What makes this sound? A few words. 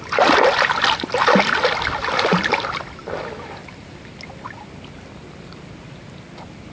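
swimming splashes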